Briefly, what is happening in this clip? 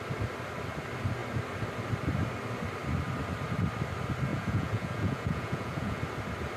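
Steady mechanical whirring hiss with faint steady tones in it, and irregular low rumbles underneath.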